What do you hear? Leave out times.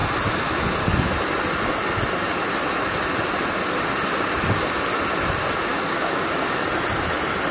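Geothermal steam vent hissing steadily.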